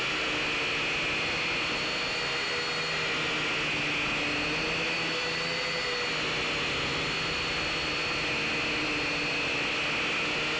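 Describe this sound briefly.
SYMA X5HC-1 quadcopter's small electric motors and propellers whining close to its onboard microphone.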